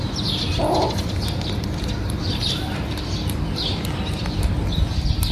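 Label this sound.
bird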